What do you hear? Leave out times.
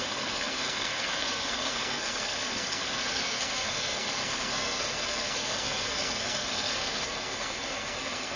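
Stir-fry sizzling in a hot wok.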